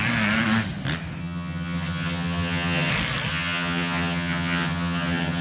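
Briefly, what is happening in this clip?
Motocross bikes racing past on a dirt track, engines revving up and falling back again and again as the riders work through the gears.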